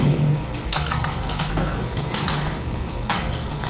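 A few scattered keystrokes on a laptop keyboard: about five separate clicks with uneven pauses between them.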